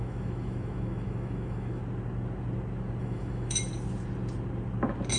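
Two light ringing clinks of a metal utensil against a mixing bowl, about three and a half seconds in and again a second and a half later, over a steady low hum.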